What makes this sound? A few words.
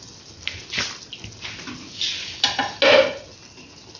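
spoon on pan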